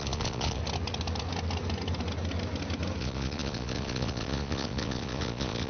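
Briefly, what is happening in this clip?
Drag-race car engines idling with a steady low rumble, crowd voices over it.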